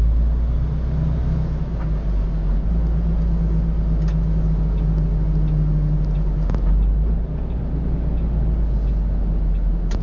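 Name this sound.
truck engine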